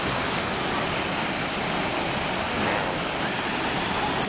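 Looking Glass Falls, a waterfall pouring into its plunge pool: a steady, loud rush of falling water.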